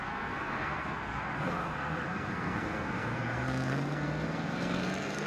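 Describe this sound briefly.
A car engine accelerating.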